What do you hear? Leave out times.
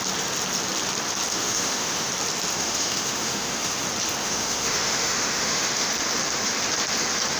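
Steady rain falling.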